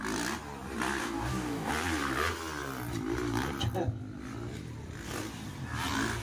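Motocross dirt bike engines revving hard, their pitch rising and falling again and again as the riders throttle up and back off over the dirt track's jumps. At times more than one bike is heard at once.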